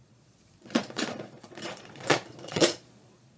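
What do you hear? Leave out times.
Toy figures being set down one after another on a paper-covered tabletop: a series of light knocks and taps.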